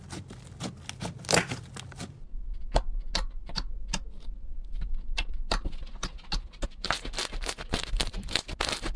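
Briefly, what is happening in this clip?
Slime being pressed and squeezed by hand, making dense runs of small crackles and pops.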